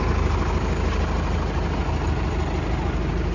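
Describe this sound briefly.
A truck's engine idling steadily, growing slowly fainter.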